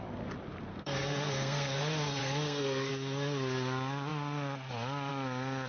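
Enduro motorcycle engine revving hard under load as the bike climbs a steep dirt hill, starting loud about half a second in. The pitch wavers with the throttle and drops briefly a few times near the end.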